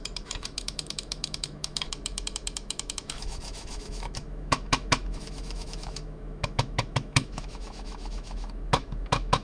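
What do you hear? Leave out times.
Computer-mouse scroll wheels on VXE R1-series gaming mice being rolled, a fast run of fine notched ticks.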